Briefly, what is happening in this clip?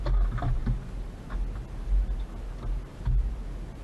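Plastic interior trim of a VW Beetle being handled and pressed into place: a few sharp clicks and light knocks spread out.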